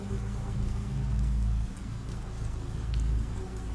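Steady rain ambience, an even hiss with scattered sharp drop ticks, over a low rumble that swells and eases every second or two.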